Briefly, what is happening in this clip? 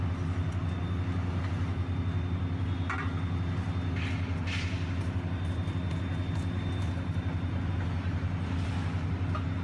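Steady low mechanical hum, even and unchanging, with a few faint clinks.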